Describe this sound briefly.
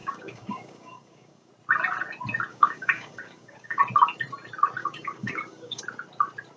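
Cat drinking from a kitchen sink faucet: quick, irregular wet lapping and splashing.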